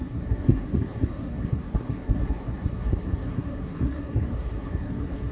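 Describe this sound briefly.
Car engine and road noise heard from inside the cabin.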